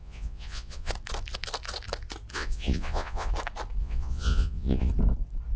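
A rabbit chewing crisp cranberries fed on a skewer, a rapid run of close-miked crunches several to the second.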